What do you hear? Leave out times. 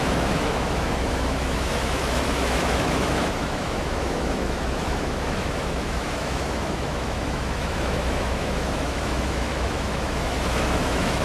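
Steady rush of wind and water along the shore, an even noise with a low rumble underneath that shifts slightly in level a few times.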